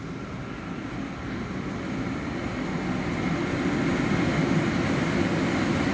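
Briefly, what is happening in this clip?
NSW TrainLink XPT diesel passenger train pulling in alongside a station platform.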